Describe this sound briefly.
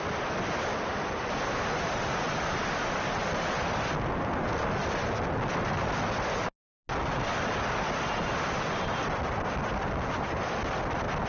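Heavy wind noise buffeting the microphone on a moving motorcycle, a loud steady rush that covers the engine and road noise.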